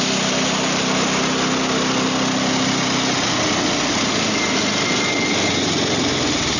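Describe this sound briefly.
Homemade band saw mill, driven by a 9.5 hp snowblower engine, running steadily while its blade saws through a poplar log.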